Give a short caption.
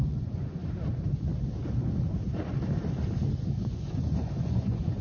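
Steady wind rumble buffeting a phone's microphone while descending a ski slope at speed.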